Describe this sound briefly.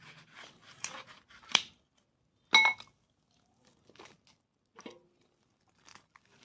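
Knife cutting and tearing through roast duck skin and meat, with a run of crackling and crunching.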